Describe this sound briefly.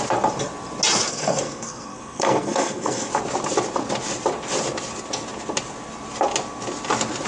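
Raw sweet potato strips being tipped and pushed around by hand on an aluminium sheet pan: irregular clattering knocks and slides of the pieces on the metal.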